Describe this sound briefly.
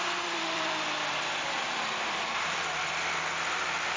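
Fendt 610 LS tractor's diesel engine running steadily under way, heard from inside the cab. A whine rises slowly in pitch.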